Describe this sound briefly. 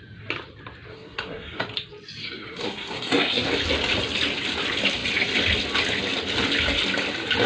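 A few sharp clicks.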